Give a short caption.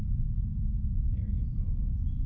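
Steady low rumble of a car's engine and road noise heard from inside the cabin as the car creeps forward in slow traffic.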